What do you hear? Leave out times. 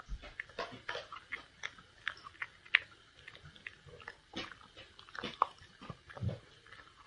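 A puppy chewing and mouthing at something on the carpet.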